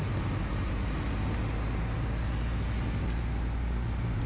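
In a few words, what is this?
car interior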